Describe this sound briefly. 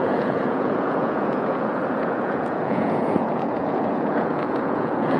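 Steady wind and road noise from riding a bicycle in traffic.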